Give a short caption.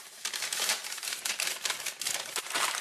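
A knife cutting through zucchini onto a wooden cutting board, about six separate cuts.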